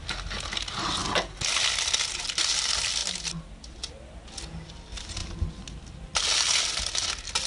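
Clear plastic wrap crinkling as it is pulled off a stack of washi tape rolls, in two spells of rustling, about one and a half seconds in and again near the end, with light clicks between them.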